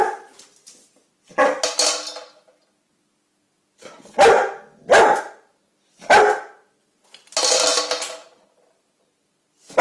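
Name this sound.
dog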